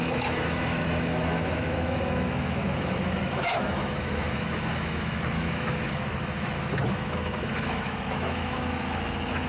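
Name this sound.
excavator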